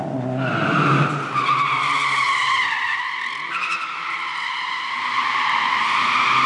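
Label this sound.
tire squeal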